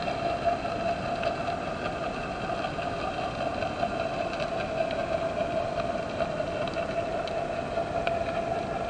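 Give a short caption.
Underwater ambience picked up through a camera housing: a steady, unchanging hum with several fixed tones and scattered faint clicks.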